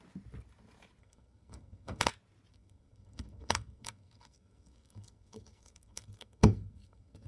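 Split wood at a broken chair-leg joint cracking and splintering as a chisel pries it and hands break the piece away: scattered sharp cracks, with a louder one about six seconds in.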